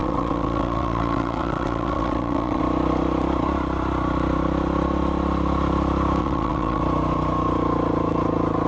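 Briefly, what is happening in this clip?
ATV engine running steadily at low trail speed, its pitch rising and dipping slightly with small changes of throttle.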